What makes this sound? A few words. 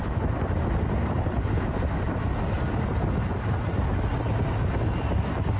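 boat engine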